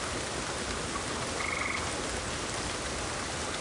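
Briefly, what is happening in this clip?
Heavy rain falling steadily.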